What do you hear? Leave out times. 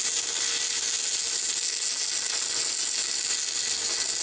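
Stick (arc) welder burning an electrode.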